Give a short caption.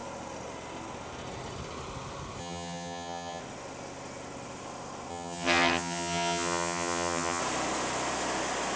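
Wood-Mizer portable bandsaw mill's engine idling.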